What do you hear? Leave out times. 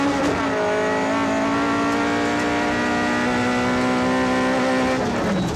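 Rally car engine heard from inside the cockpit, running hard at high revs the whole time.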